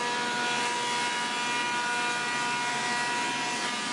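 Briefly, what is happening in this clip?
Wood planer running with boards being fed through it.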